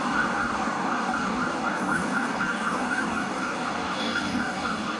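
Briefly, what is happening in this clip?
Steady road traffic noise.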